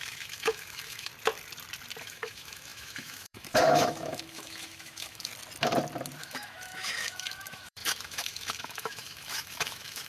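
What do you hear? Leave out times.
Meat cleaver cutting and peeling raw jackfruit on a wooden chopping block under running water: irregular knocks and taps of the blade against the fruit and board over a faint patter of water.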